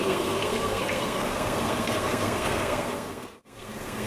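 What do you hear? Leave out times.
Steady rushing of running water, like a tap.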